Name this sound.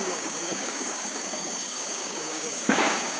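ambient noise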